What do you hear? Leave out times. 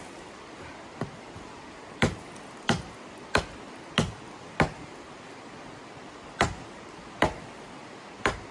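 Small hatchet chopping into a thin white-barked pole.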